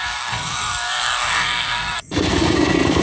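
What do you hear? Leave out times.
Single-cylinder diesel engine of a Land Master two-wheel tractor running steadily as it pulls a traditional wooden sesame oil press (chekku) round in a circle. It starts as a thin, even buzzing hum.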